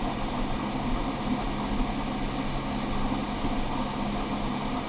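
Erasable colored pencil scribbling on paper in quick, even back-and-forth hatching strokes, laying down heavy pigment.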